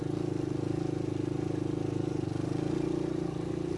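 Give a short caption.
250cc Lida ATV engine running at a steady speed under way, its note holding even throughout.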